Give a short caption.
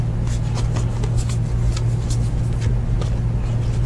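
2019 Bowman Baseball trading cards flipped through by hand, one card slid off the stack after another, giving soft, irregular clicks and rustles. A steady low hum runs underneath.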